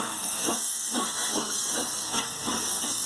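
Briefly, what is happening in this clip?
Czechoslovak class 498.1 'Albatros' steam locomotive venting steam with a loud, steady hiss. After a cut, a series of regular exhaust chuffs joins the hiss as the locomotive pulls away.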